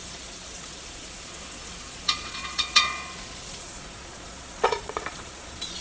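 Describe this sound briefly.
Vada batter fritters sizzling steadily in hot oil in a wok.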